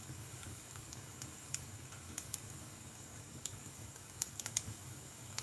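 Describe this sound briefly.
Firewood crackling in a wood-burning stove: irregular sharp snaps and pops over a faint steady background.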